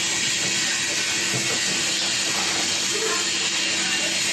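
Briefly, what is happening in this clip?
Steady hiss with a faint low hum underneath and no distinct event.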